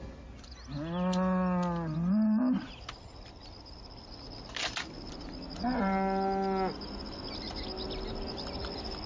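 A cow mooing twice, a long low call about half a second in and another about five and a half seconds in. A single sharp click comes between the two calls, and a steady thin high tone runs underneath from about two and a half seconds in.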